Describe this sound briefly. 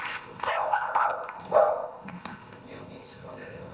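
A dog barking.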